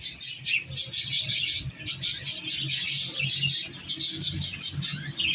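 A flock of budgerigars in an aviary chirping and chattering continuously, many fast, high overlapping calls with no pause.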